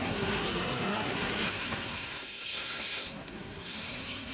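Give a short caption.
Double-stack intermodal well cars rolling past close by, their steel wheels rumbling and clicking over the rail with a thin high squeal at times.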